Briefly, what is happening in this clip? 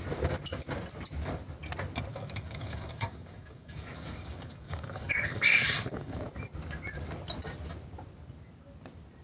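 Lovebirds in a nest box: runs of quick, soft high peeps.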